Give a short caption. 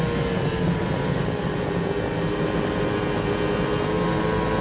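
Dwarf race car's motorcycle engine at racing speed, heard from inside the cockpit.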